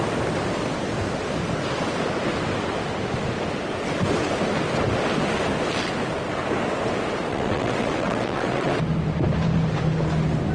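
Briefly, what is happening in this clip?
Boats running hard through rough inlet chop: a steady outboard engine drone.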